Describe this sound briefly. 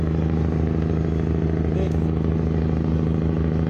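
Steady drone of a boat's engine running at constant speed, an even low hum with no change in pitch or loudness.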